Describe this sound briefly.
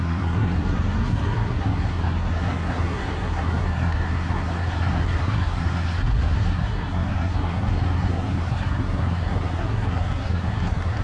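Jeep XJ engine running steadily.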